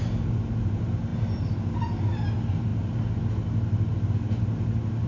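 Steady low hum inside a stopped Keihan high-floor tram car, then about five seconds in a sudden loud rush of air hiss as the car's pneumatic doors are worked open.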